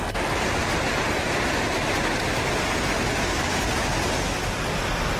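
Steady rush of a waterfall and the shallow mountain creek below it running over rocks, loud and even.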